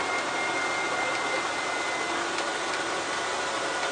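Bus engine and drivetrain running under way, heard from inside the cabin at the rear over the engine: a steady whir with a faint high whine.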